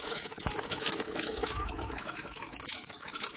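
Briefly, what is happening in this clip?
Hard plastic wheels of a children's push-along ride-on car rolling over rough asphalt and loose grit, a continuous crackling rattle with many small clicks.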